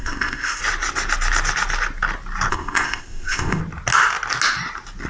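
A toy car's cardboard-and-plastic blister package being torn open by hand: a quick scratchy rubbing and scraping for about two seconds, then a handful of sharp cracks and snaps as the plastic bubble is worked loose, the loudest about four seconds in.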